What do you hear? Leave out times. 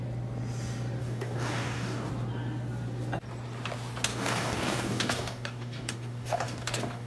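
Irregular small taps and clicks of someone texting on a phone, over a steady low room hum, with some rustling of clothing and handling.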